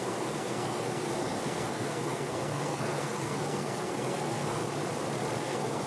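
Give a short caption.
Hughes/MD 369E helicopter's turbine engine running steadily during startup on the pad, a constant rushing noise with the main rotor turning.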